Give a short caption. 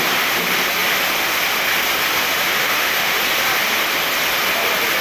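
Steady rushing background noise of a busy eatery, with faint voices mixed in.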